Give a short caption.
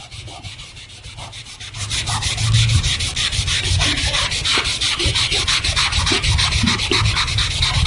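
Pencil shading on paper.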